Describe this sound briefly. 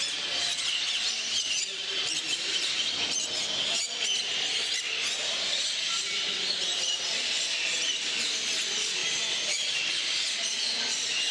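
Many caged birds chirping and calling at once: a steady, dense, high-pitched chorus with no pauses.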